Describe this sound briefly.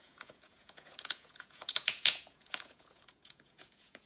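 Packing tape and wrapping being torn and pulled off shipped boxes, with irregular crinkling and crackling.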